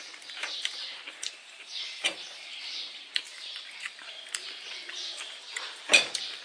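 Birds chirping in the background, with scattered light clicks and taps of spoons on plates as food is eaten at the table; one louder knock about five and a half seconds in.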